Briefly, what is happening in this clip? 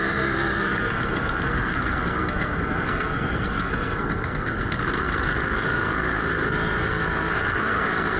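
Yamaha motorcycle engine running under the rider, heard from on the bike, its note changing pitch several times as it is throttled and shifted through the gears.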